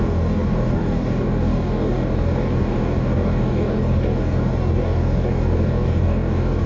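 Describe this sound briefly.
Kubota BX25 compact tractor's three-cylinder diesel engine running steadily while the tractor drives with a loaded front bucket.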